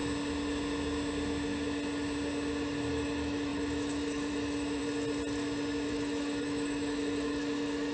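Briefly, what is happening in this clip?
Homemade vacuum cleaner built from a hair dryer, its small fan motor running with a steady whine while the hose nozzle sucks up debris.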